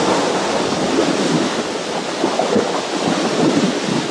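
Steady wind on the microphone with small lake waves lapping, and a few light splashes of water.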